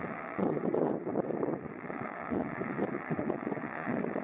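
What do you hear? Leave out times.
Diesel engines of crawler bulldozers running steadily as they crawl across river ice, heard from a distance with wind buffeting the microphone.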